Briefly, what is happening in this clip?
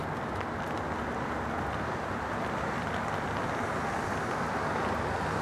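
Boeing 777 jet engines on approach: a steady, distant rush that slowly grows louder as the airliner nears.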